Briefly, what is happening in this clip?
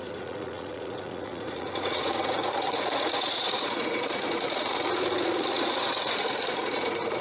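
Bench drill press motor running steadily, with a step drill bit grinding into a metal bar to open up its holes to a sliding fit.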